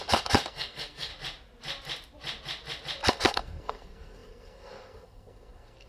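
Airsoft gunfire: a rapid, uneven string of sharp shots for about four seconds, a few of them much louder and close by, then it stops.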